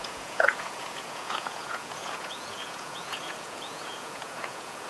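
Birds chirping outdoors: a few short, rising, high chirps in the middle. About half a second in there is a brief louder call, and there are scattered light clicks.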